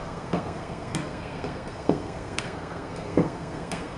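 Small battery-powered bait aerator pump running with a faint, steady low hum, freshly lubricated and working again after being dead. Several light, irregular clicks sound over it.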